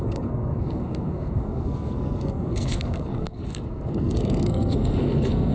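Wind rumbling steadily on the microphone, growing louder partway through. A single sharp click comes about three seconds in, during a cast with a spinning rod and reel.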